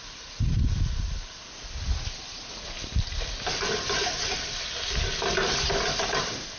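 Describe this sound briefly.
Sliced tomatoes sizzling in hot olive oil and garlic in a stainless steel sauté pan.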